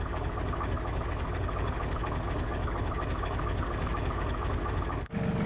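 Tractor engine running steadily with a fast, even rhythm. It cuts off sharply near the end and a louder engine sound with a steady hum takes over.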